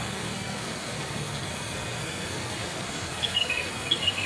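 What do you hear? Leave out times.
Steady outdoor rushing ambience.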